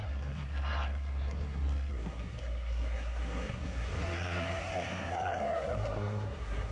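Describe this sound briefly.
Engine of a modified off-road 4x4 revving under heavy load, its low rumble swelling and dropping as it claws up a steep dirt mound, with spectators' voices and shouts over it.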